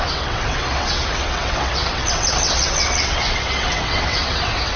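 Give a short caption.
Steady hiss of rain and a running stream, with small songbirds singing over it.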